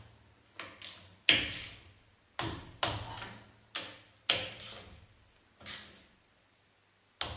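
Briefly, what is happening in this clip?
Torque wrench ratcheting in short bursts of sharp clicks, about fifteen irregular strokes, as the engine's cylinder head nuts are tightened to about 20 N·m.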